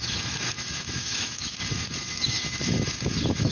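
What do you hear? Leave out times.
Stick (shielded metal arc) welding: the electrode's arc crackling steadily and without a break as the weld is run.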